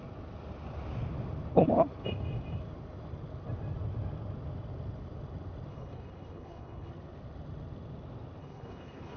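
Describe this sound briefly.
Motorcycle riding along a highway: a low, steady engine and road rumble.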